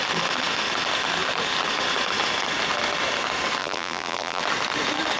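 Rain falling: a steady patter of irregular drop ticks.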